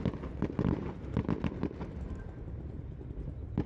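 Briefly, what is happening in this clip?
Fireworks display heard from a distance: two rapid volleys of crackling reports.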